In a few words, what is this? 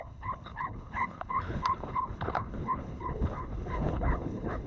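hound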